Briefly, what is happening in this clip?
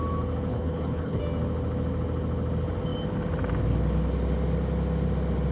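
Cummins ISC diesel engine of a 1999 Nova Bus RTS heard from on board, running with a steady hum.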